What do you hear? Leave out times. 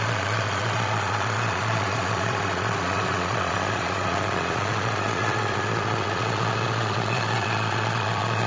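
TRX 7400 compact tractor engine running and driving a Sahtiman rotary tiller as it churns through soil.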